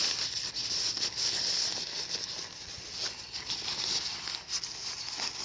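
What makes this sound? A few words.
nylon fabric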